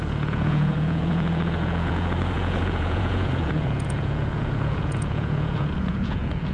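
Suzuki GSX250 motorcycle engine under way as the bike rides along, its low drone stepping up in pitch about half a second in and dropping about three and a half seconds in with throttle and gear changes, over a steady rush of wind and road noise.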